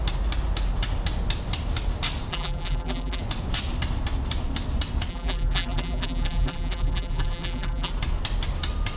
Buckingham 5 Train @ Charlottesville Station - Buckingham 5 train @ Buckingham Branch Charlottesville Station, train sound recorded from distance